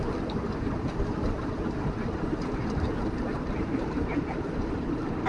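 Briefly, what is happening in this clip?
Steady rumble of an INKA-built KRL KFW i9000 electric commuter train running alongside, heard from a moving motorcycle keeping pace with it.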